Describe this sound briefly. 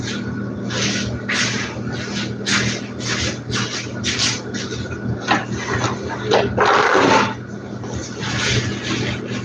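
Kitchen handling noises from someone working out of frame: a run of short rustles, scrapes and knocks.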